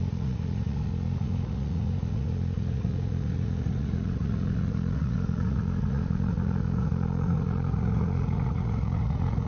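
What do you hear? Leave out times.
Turbocharged Toyota 2JZ-GTE straight-six, swapped into a Mercedes 500SL, running steadily at a low, even engine note.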